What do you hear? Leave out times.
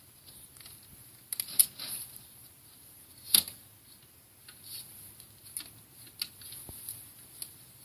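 Scattered sharp clicks, rattles and knocks of metal fittings as the loading ramp of a bicycle wheelchair trailer is handled and folded up and latched.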